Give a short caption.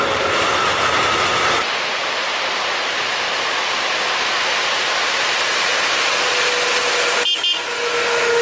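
Freight trains rolling past at trackside in several short clips, each cut off suddenly: a steady rush of wheels on rail with thin squealing tones now and then.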